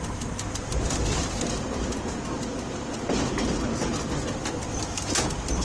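Train running, heard inside the locomotive cab: a steady rumble and rattle with frequent knocks, and two louder bangs about three and five seconds in, as a derailed wheelset is dragged along the track over sleepers and ballast.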